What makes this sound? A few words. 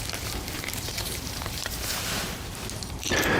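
handling noise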